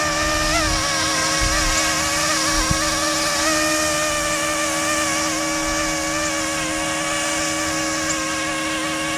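YXZNRC F09-S electric RC helicopter's motor and rotors making a steady buzzing whine, its pitch wavering slightly. Gusts of wind hit the microphone in the first three seconds.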